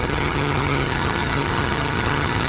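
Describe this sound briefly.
Gas engine of a Country Line 32-ton log splitter running steadily.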